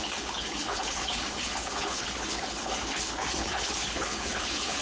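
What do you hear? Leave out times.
Hot oil sizzling and crackling steadily in a frying pan as floured banga mary fish pieces fry.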